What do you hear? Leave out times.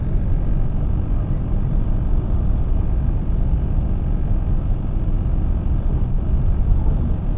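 Bus engine and road noise heard from inside the passenger cabin while the bus is moving: a steady low rumble.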